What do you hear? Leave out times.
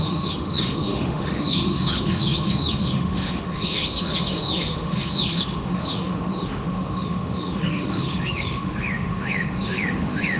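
Tree swallows chirping: many short chirps in quick succession.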